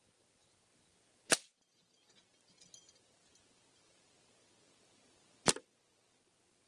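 Two sharp shots from a pre-charged pneumatic air rifle, about four seconds apart. After the first comes a faint metallic clatter from the knock-down target.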